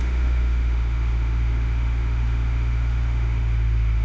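Acura Integra's four-cylinder engine catching right at the start with a brief flare, then idling steadily. It starts with the clutch pedal pressed in, which shows that the newly wired clutch safety switch works.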